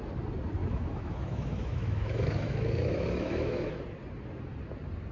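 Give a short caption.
City street traffic noise.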